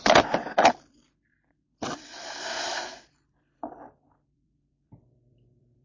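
Handling noise as the camera is picked up and set down on a kitchen counter: a loud clatter of knocks and bumps in the first second, a rustling hiss about two seconds in, a single knock near four seconds, then a click followed by a faint low hum.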